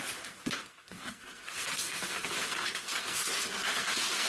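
Rustling and crinkling of foam sheets and plastic wrapping being pulled out of a cardboard box, with a sharp click about two-thirds of a second in.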